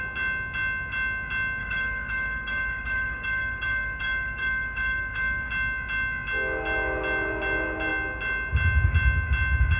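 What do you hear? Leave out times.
A grade-crossing bell rings steadily and evenly throughout. Over it, the Nathan K5LA five-chime horn on the Amtrak cab car sounds three blasts.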